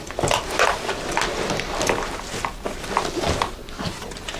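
Soft rustling and light knocks of a nylon plate carrier with plates inside being pulled on over the head and settled onto the torso, with one sharper knock about a second in.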